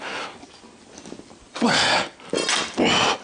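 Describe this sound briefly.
A man's forceful exhales under exertion during barbell reps.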